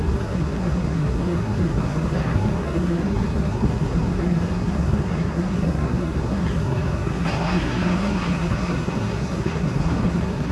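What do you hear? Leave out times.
Ferry's engines and machinery running with a steady low rumble and hum while the ship docks.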